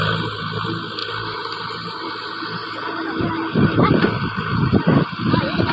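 JCB 3DX backhoe loader's diesel engine running steadily as its backhoe arm works a load of uprooted brush. About three and a half seconds in, a louder, irregular crackling and scraping of branches being shoved into the trolley sets in over the engine.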